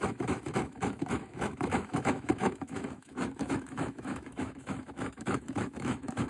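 Golf balls rattling and clacking against each other and the walls of a plastic container as it is held upside down and shaken to empty it, a dense, continuous rattle.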